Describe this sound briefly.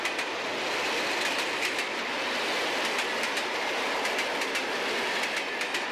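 Freight train wagons rolling past, steel wheels clattering over rail joints in a steady clickety-clack under a continuous rolling rumble. The wagons are container wagons and hopper wagons.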